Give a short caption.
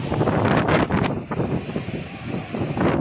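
Cyclone wind gusting hard against the microphone in uneven gusts.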